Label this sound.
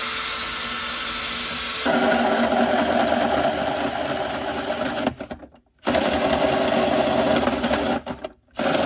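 hole saw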